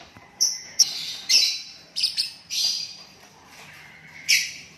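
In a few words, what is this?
lovebird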